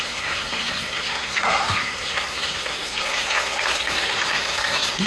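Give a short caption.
Coated plantain strips deep-frying in hot oil in a rectangular copper pan, a steady crackling sizzle as a utensil turns them.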